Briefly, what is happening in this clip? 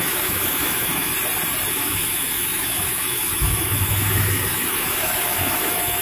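Pneumatic (compressed-air) vacuum cleaner running with a steady hiss as its hose nozzle sucks up small bits of debris.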